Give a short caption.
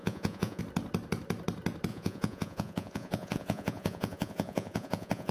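Model vacuum (flame-licker) engine running steadily, its mechanism giving a fast, even run of clicks.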